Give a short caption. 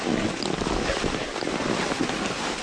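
Snow crunching and scraping under a rider sliding slowly over hard, groomed piste: a continuous rough noise full of small crackles, with wind buffeting the microphone.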